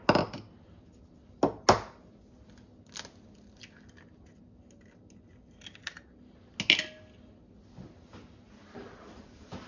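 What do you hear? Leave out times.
An egg cracked on a glass mixing bowl, with kitchen utensils and bowls clinking.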